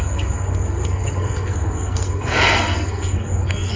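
A person's soft breath or sniff about two and a half seconds in, over a steady low rumble.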